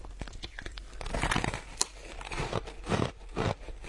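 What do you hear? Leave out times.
Frozen shaved ice being bitten and chewed: a dense, continuous run of crisp crunches and crackles.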